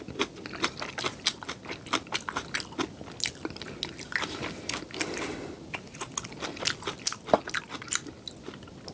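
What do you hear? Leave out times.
Close-miked eating: crunchy bites and steady chewing of green onion kimchi, made up of many quick, irregular wet clicks and crunches, with a few louder bites along the way.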